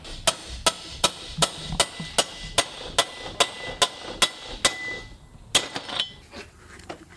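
Hammer striking a steel bearing race driver to drive a new pinion bearing race into a Subaru R180 rear differential housing: about a dozen sharp metal-on-metal blows, evenly spaced at roughly two and a half a second, then a pause and one more blow, with a few lighter taps after.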